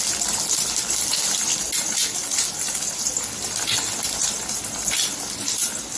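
Beaten eggs frying in hot oil in a kadhai: a steady sizzle with a few sharp crackles and pops.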